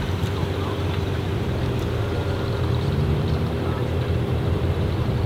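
ABT-tuned Audi RS3 sedan's turbocharged five-cylinder engine rumbling at low revs as the car rolls slowly by, the pitch rising slightly about three seconds in.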